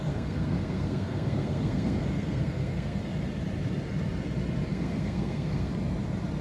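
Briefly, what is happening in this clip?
Steady low rumble of a car driving slowly along a flooded road, heard from inside the cabin.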